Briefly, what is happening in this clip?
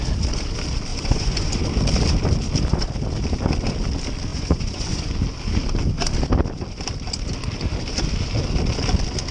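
Wind buffeting the action camera's microphone over the continuous rumble and rattle of a full-suspension mountain bike riding fast down a rough, muddy track.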